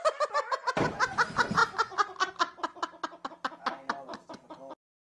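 A person laughing hard in a long run of quick, evenly spaced bursts that slowly weaken, then stop abruptly near the end.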